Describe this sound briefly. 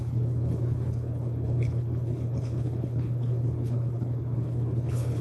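Close-up eating of broasted fried chicken: biting and chewing, with scattered short crunches. A steady low hum runs underneath.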